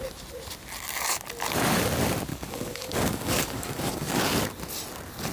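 Paper packet of henna powder rustling and crinkling as it is shaken out over a bowl by gloved hands, in several short bursts.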